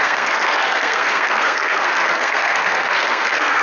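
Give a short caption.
Large audience applauding steadily, dense clapping with no break.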